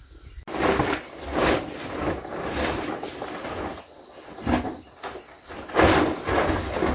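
Plastic tarpaulin rustling and crackling on a corrugated roof in irregular bursts.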